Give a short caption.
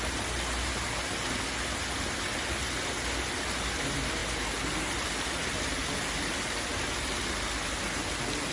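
Steady rush of water running down a stepped stone cascade.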